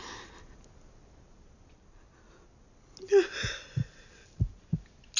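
A woman crying: a faint breath, then a shaky sob about three seconds in, followed by a few short catches of breath and a quick sniff near the end.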